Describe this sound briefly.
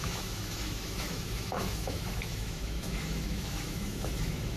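A wooden spoon stirs mutton, tomatoes and ground spices as they sizzle in an aluminium pot. A few sharp knocks sound as the spoon hits the pot.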